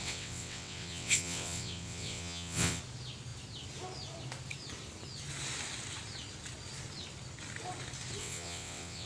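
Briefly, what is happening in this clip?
Chickens.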